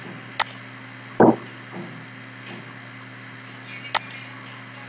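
Two sharp computer-mouse clicks about three and a half seconds apart, with a louder short dull thump shortly after the first, over a steady low electrical hum.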